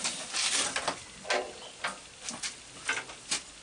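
A dozen or so irregular metallic clicks and clunks from hands working the controls and parts of a round column mill drill.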